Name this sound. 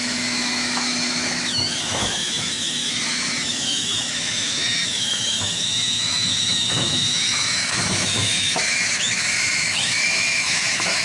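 electric motor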